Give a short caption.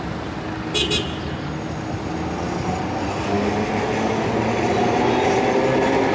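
A multi-car electric street tram passing close by on street track: its wheels rumble on the rails, and its traction motors whine in several gliding tones that slowly rise in pitch.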